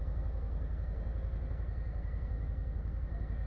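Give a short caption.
2019 Harley-Davidson Low Rider's Milwaukee-Eight V-twin idling steadily with a deep, even rumble.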